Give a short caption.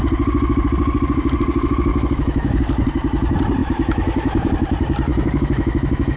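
Honda XL600R's single-cylinder four-stroke engine running under way.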